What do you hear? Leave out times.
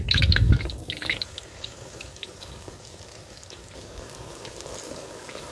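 Batter-coated potato slices frying in hot oil in a kadhai, a steady sizzle and bubbling.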